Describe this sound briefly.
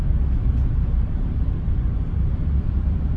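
Steady low rumble inside a car stopped in traffic in the rain.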